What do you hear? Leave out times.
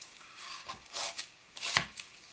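Hands rubbing and pressing wet leather on a wooden forming board, with a scatter of sharp taps and clicks.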